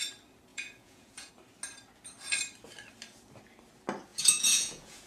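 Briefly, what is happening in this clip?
A metal fork clinking and scraping against small glass dishes and a serving platter as food is dished out. About a dozen short, irregular clinks.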